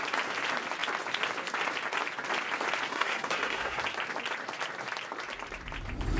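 Audience applauding, a dense run of claps that thins slightly toward the end. Near the end a low whoosh falls in pitch and settles into a deep steady hum.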